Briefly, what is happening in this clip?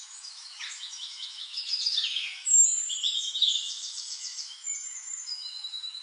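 Songbirds singing.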